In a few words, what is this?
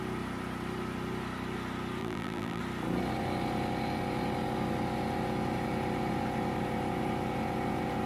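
generator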